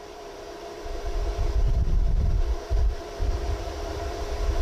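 Steady machine hum made of several tones, overlaid from about a second in by loud, irregular low rumbles, the loudest around two seconds in and again near the end.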